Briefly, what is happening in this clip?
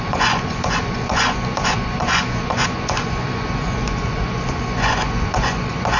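Scratch-off lottery ticket being scratched with a small metal tool.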